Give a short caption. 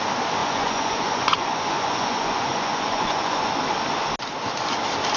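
A rushing stream runs steadily.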